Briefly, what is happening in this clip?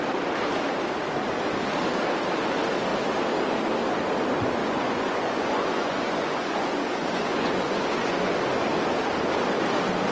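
Ocean surf washing steadily at an inlet.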